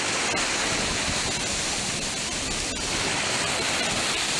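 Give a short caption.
Ocean surf breaking and washing up around a sand pile, a steady rush of foaming water with wind rumbling on the microphone.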